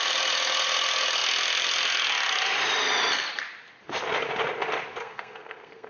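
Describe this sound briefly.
Cordless impact wrench hammering steadily on a rusty nut of a truck's front axle mounting.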